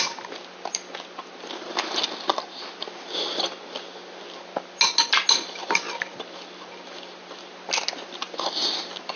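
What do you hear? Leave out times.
Someone eating crunchy cereal with almonds: a spoon clinking and scraping in a ceramic bowl.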